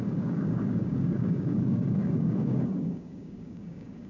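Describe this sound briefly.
Jet bomber engines droning overhead, B-52s, as a steady rumble.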